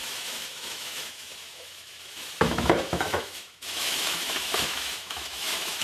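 Thin plastic grocery bags rustling and crinkling as items are pulled out of them, with a short burst of louder knocks and thuds about three seconds in.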